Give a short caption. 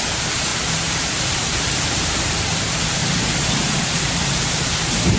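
Heavy rain pouring down on a wet street, a steady hiss.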